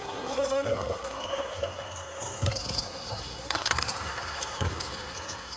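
Basketball bouncing on a hardwood court as a series of dull thuds about a second apart, mixed with short high-pitched squeaks of sneakers on the floor.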